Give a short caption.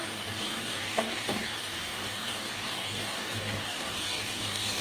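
Chili sambal with shredded tuna and stink beans sizzling in a wok over a gas flame: a steady hiss as the sauce cooks down toward dry.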